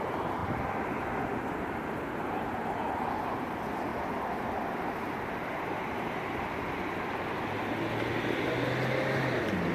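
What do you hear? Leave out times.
Steady traffic and vehicle engine noise, an even rumble with no distinct events.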